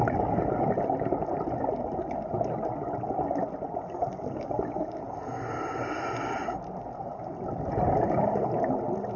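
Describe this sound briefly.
Scuba diver breathing through a regulator underwater.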